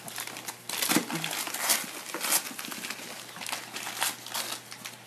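Christmas wrapping paper crinkling and tearing in quick, irregular rustles as small dogs rip and nose through it.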